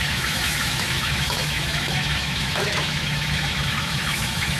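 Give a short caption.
Whole fish braising in a thick sauce in a wok.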